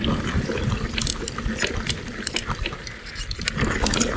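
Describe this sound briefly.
Mountain bike riding down a rough dirt trail: tyres rolling over stones and roots, with frequent sharp clatters and knocks from the bike over a steady low rumble.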